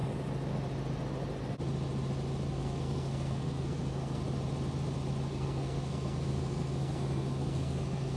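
Robinson R44 helicopter in flight, heard from inside the cabin: its piston engine and rotor give a loud, steady drone with a strong low hum, broken once by a brief dip about one and a half seconds in.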